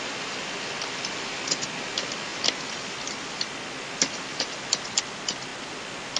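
Computer keyboard keys being typed, about twenty irregular clicks over a steady background hiss.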